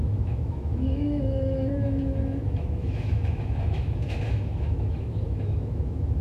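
Artificial plant stems rustling and plastic pots being handled, with short rustles and light knocks, busiest about three to four seconds in. Under it runs a steady low rumble. A brief held tone sounds about a second in.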